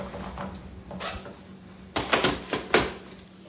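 Handling of a plastic personal-blender cup as its blade lid is screwed on: a few short plastic clicks and knocks, mostly in the second half.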